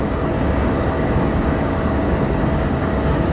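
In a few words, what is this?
diesel locomotive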